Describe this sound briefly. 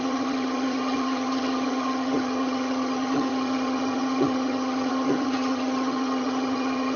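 Small red hot-air popcorn machine running, its fan motor giving a steady hum, with a few faint clicks of kernels popping.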